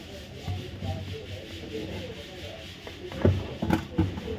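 Plastic casing of an Omron blood pressure monitor being handled and turned over on a newspaper-covered bench: rubbing and scraping, with a few sharp plastic knocks and clicks about three and a half to four seconds in.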